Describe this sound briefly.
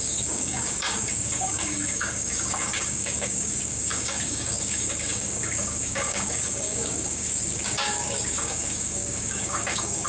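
Cookware at a stove clattering.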